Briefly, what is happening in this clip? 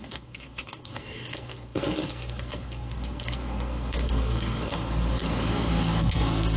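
Two Beyblade metal spinning tops, Phantom Orion and L-Drago, whirring as they spin in a plastic stadium, with a stream of small clicks as they rub and knock together.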